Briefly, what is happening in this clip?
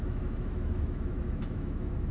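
School bus diesel engine running steadily at cruise with road rumble, heard from the driver's seat.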